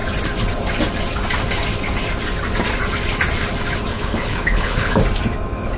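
Kitchen sink tap running with hands being washed under it, water splashing steadily; the water stops about five seconds in.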